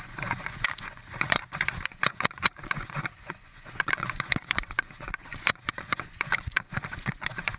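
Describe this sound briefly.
Mountain bike ridden fast over a rough dirt forest trail: a continual clatter of knocks and rattles from the bike and camera over the bumps, over a low rumble of tyre and wind noise.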